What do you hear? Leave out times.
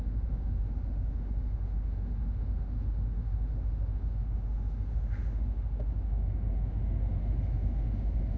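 Steady low rumble of a boat's engine running under way, with water and wind noise.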